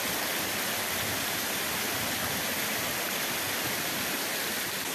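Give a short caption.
Waterfall water pouring over a rock lip and crashing into the pool below: a steady rushing noise that does not change.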